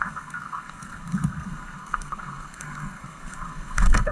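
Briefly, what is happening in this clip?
Muffled underwater noise picked up by a diving camera.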